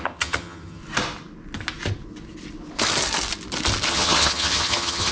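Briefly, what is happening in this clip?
Plastic food packaging crinkling and tearing in gloved hands: a run of sharp crackles as the film is peeled off a tray of sliced sausage.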